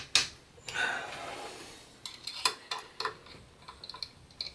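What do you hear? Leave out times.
Hex key clicking and scraping against a shaft coupling's set screws and an aluminium stepper-motor mount as the coupling is tightened: scattered sharp metallic clicks and taps.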